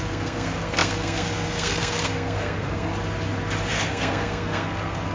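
Steady hum of bakery machinery, with a few brief scraping rustles of parchment paper and baking trays as sheets of shaped dough are slid off the trays onto an oven loader.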